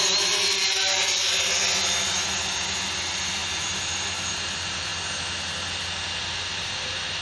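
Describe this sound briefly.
DJI Mavic Pro quadcopter's propellers and motors whining in flight.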